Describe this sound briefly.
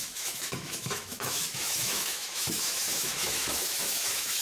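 Cardboard packaging being handled: a grill's shipping box opened, with flaps and inserts scraping, rustling and knocking irregularly, and plastic-wrapped parts shifted inside.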